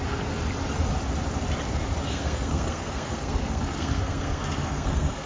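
Steady low rumble of wind and tyre noise on the microphone while riding an electric bike.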